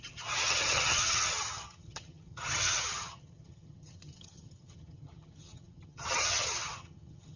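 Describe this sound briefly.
Vanpore cordless mini chainsaw run in three short bursts as it cuts rose bush branches. Its motor spins up and winds down with each trigger pull.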